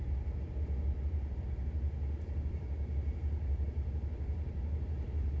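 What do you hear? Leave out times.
Tugboat diesel engine running with a steady, deep rumble while it handles a container barge.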